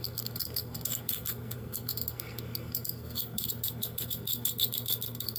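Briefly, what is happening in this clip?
Kitchen knife cutting carrots on a cutting board, played at double speed.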